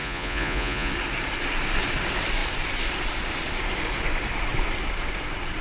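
Whitewater rapids rushing and splashing around a kayak as it runs through them, a steady hiss of broken water heard close from the boat.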